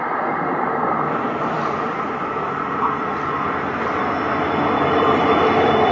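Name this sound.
diesel locomotive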